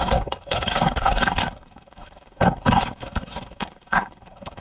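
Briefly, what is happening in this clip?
Manual rail tile cutter working a ceramic tile: short scratchy strokes of the scoring wheel and sharp clicks and knocks as the tile is snapped and tiles are handled on the cutter, in several brief bursts with quiet gaps between.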